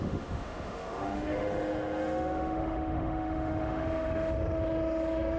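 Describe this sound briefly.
An RC model airplane's engine running. Its note comes through in snatches over wind noise on the microphone.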